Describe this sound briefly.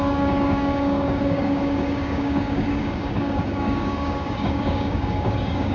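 Air horn of a Bangladesh Railway ALCO diesel locomotive blowing long warning blasts to clear people off the track.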